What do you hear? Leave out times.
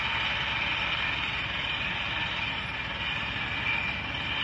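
Truck-mounted pneumatic water-well drilling rig drilling with compressed air: a steady engine-and-air noise with a fast rattling pulse underneath and a hiss of air blowing the cuttings out of the hole.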